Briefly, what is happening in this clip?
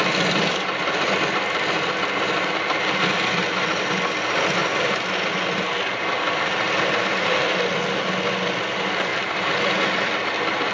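Wood lathe running steadily while a hand chisel cuts and scrapes the spinning wooden spindle, turning its beads down to a smooth, plain shape.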